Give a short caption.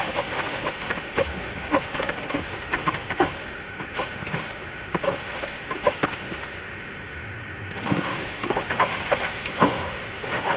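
Metal ladle scraping and clacking against an aluminium pressure-cooker pot as grated carrots are stirred and fried in ghee for gajar ka halwa, over a steady sizzle and a faint steady hum.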